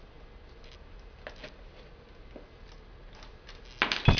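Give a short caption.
Metal parts knocking and clanking on a hydraulic press bed as a steering knuckle and wheel hub are handled.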